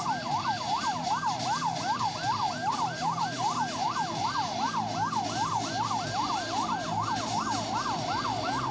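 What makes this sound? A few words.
siren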